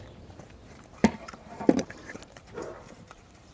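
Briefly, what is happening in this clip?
Food being laid into stainless steel trays.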